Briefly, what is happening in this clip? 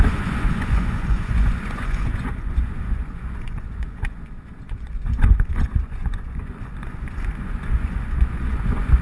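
Mountain bike riding along a dirt trail, heard from a camera mounted on the rider or bike: a steady rush of wind and tyre noise with frequent knocks and rattles as the bike goes over bumps.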